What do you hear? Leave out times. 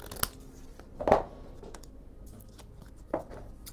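Scissors snipping painted watercolour paper in short, irregular cuts, with the paper pieces being handled and pressed down between them.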